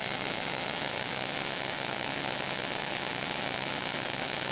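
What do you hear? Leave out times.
Pressure washer running steadily: the even drone of its small engine under the hiss of the high-pressure spray.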